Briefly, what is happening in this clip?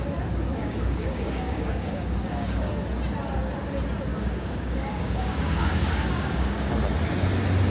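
Busy street ambience: road traffic running past with passers-by talking.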